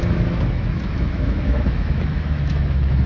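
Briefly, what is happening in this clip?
A vehicle's engine running in gear while it drives slowly over a rough dirt track, heard from inside the cab under a steady rumble of road and tyre noise. The engine note rises and falls several times as it revs up and eases off.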